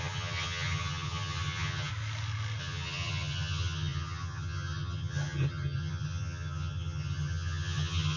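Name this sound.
pump engine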